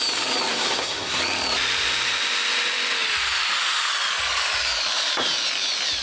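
Corded electric drill boring into the fixing of a plated brass deck cleat on a fibreglass boat deck. Its whine slides down in pitch several times as the bit bites, then it winds down near the end.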